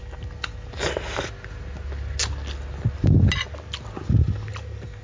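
Close-miked eating of spicy instant soup noodles: a forkful of noodles slurped in, then wet chewing and mouth sounds, with two louder low thumps around the middle.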